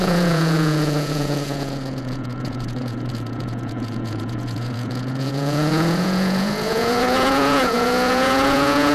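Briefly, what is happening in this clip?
Kawasaki ZX-10R inline-four engine. The revs drop steeply under braking, with two short blips as they fall.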